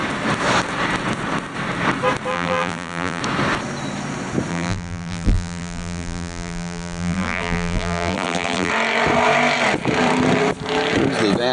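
A car engine idling, heard from inside the parked car as a steady low hum, with faint voices at times.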